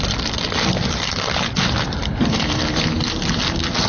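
Crinkling, rustling and scattered light clicks of hands handling small shifter bushing parts, the old bushings' side pieces and spring.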